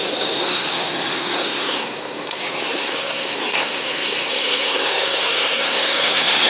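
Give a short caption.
Remote-control monster truck's motor whining as it drives over grass.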